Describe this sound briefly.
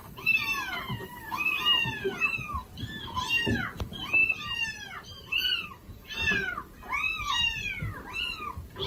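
Several young kittens mewing over and over.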